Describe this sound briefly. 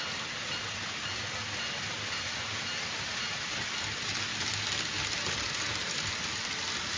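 Model trains running on their track: a steady, rain-like hiss and rattle of many small wheels on rail, with a faint low motor hum under it.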